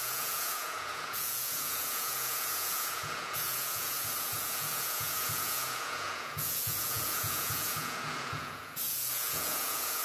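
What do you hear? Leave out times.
Paint spray gun spraying primer.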